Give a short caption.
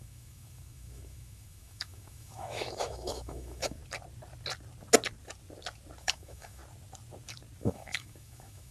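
Close-miked chewing and biting of crispy fried tilapia.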